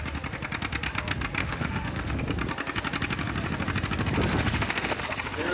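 John Deere pulling tractor's engine running loud at high revs, hitched to a pulling sled, with a rapid, even firing rhythm and a surge in loudness a little past the middle.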